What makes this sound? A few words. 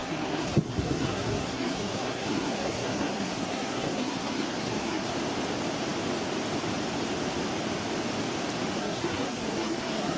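flowing water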